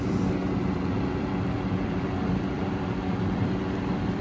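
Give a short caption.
Vitamix Total Nutrition Center 3 countertop blender running steadily, its motor spinning the blade through a milk and ice-cream shake with an even hum and whirr.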